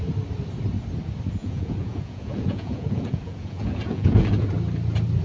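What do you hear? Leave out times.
Vehicle engine and road noise heard from inside a moving vehicle.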